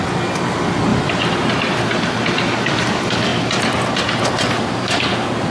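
A steady low engine hum with scattered light clicks and taps.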